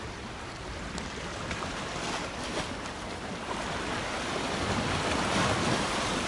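Choppy sea washing against rocks and stone harbour walls: a steady rushing surf that swells louder about four seconds in.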